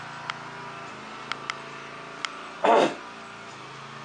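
A dog barks once, short and loud, about three seconds in. A few faint clicks come before it over a steady low hum.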